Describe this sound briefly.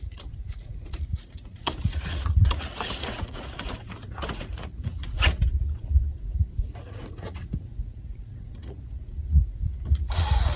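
Cordless drill driving screws into vinyl skirting panels.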